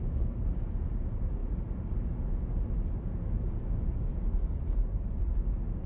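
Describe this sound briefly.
A car driving along: a steady low rumble of road and tyre noise that does not change.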